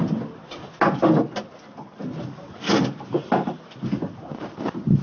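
Sharp knocks and clunks: three in quick succession about a second in, a loud one about three seconds in and a lighter one soon after.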